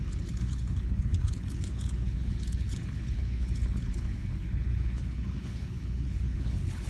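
Wind buffeting the phone's microphone: a steady, uneven low rumble, with faint light clicks and jingles over it.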